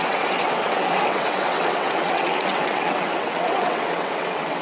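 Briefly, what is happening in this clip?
OO gauge model goods train with a GWR Hall-class steam locomotive model running along the track: its electric motor and wheels on the rails make a steady running noise.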